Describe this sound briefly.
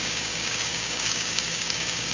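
Two New York strip steaks and chopped garlic searing in a hot pan: a steady sizzle.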